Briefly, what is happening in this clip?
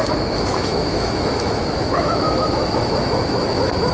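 Night insects, crickets, keeping up a steady high-pitched drone.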